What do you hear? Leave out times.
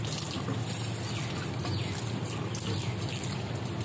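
Kitchen tap running steadily into a stainless steel sink, water splashing over hands and the drain strainer as the basin is rinsed.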